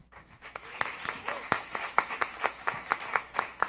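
Audience applauding in an auditorium: a few scattered claps that build into steady applause within the first second.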